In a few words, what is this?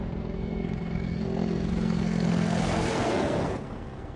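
helicopter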